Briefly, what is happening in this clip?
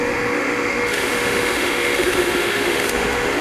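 Electric drill motor running steadily while a 3/4-inch Forstner bit bores through a wooden stretcher.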